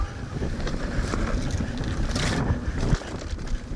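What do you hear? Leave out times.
Mountain bike riding fast down a dirt singletrack: steady tyre rumble on the trail with frequent rattles and knocks from the bike over bumps, and wind buffeting the microphone.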